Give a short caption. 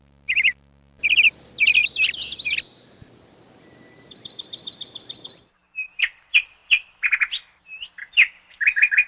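Caged pet finches and parakeets chirping in short bouts of quick, high, repeated notes with silent gaps between, starting and stopping abruptly.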